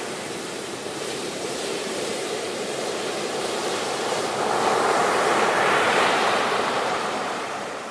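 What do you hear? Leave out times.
Ocean surf.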